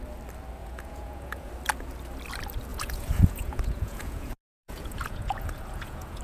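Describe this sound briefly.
Wind rumbling on the microphone over water lapping.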